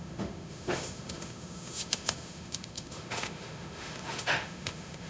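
Trading card being slid into a soft plastic sleeve and a rigid plastic top loader: faint rustling and scraping, with two sharp clicks about two seconds in.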